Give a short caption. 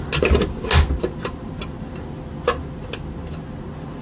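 Irregular hard plastic clicks and taps as the rear cover of a Brother HL-L8260CDW laser printer is handled and its hinge tabs are worked against the printer's back.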